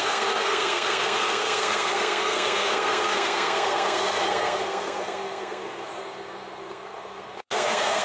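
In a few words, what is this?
train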